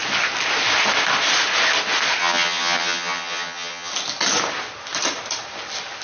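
Gear being handled and packed into a backpack: fabric rustling and shuffling, with a short sharp rasp about four and a half seconds in.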